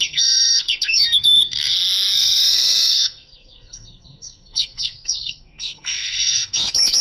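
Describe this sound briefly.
Male manyar kepala emas (golden-headed weaver) singing in three bouts. Each bout is a rapid high chatter of trills that ends in a long hissing buzz, with a few short single chirps in the pauses between.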